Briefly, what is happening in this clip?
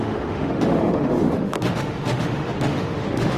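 Aerial fireworks shells bursting in quick succession.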